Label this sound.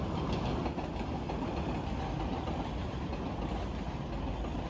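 subway train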